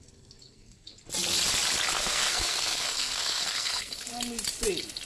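Hot oil sizzling in frying pans as breaded fish fillets and cut potatoes fry. About a second in, the sizzle jumps to a loud, steady hiss; near the end it eases to a lighter crackle.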